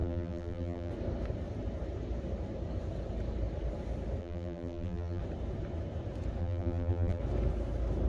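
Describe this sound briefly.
Fishing boat's engine idling, a steady low rumble heard from on board.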